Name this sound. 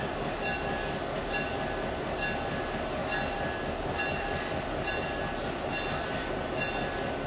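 diesel locomotive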